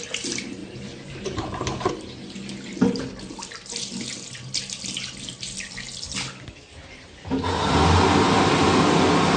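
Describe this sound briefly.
Water from a tap splashing over hands in a sink, uneven and broken.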